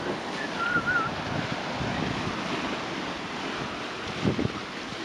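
Choppy waves washing and sloshing against a concrete sea wall, with wind buffeting the microphone.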